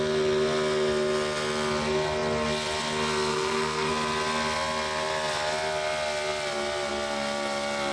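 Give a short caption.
Pro stock 4x4 pulling truck's engine at full throttle through open exhaust stacks, dragging a weight-transfer sled.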